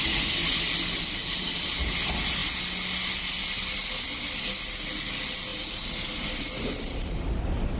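Steady high-pitched wheel squeal with hiss from an MLR electric train pulling out along a curved station platform, over a low rumble. It cuts off near the end, leaving a quieter rumble.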